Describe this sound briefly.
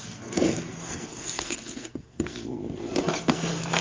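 Cardboard box and plastic wrap being handled while opening the package.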